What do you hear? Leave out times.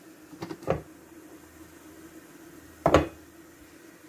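Aluminium steamer lid knocking against the metal pot.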